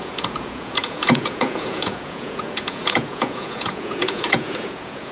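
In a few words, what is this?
sewing machine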